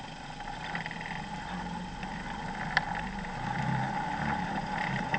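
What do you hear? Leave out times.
Off-road vehicle's engine running steadily while driving, with a steady whine and a few short knocks along the way.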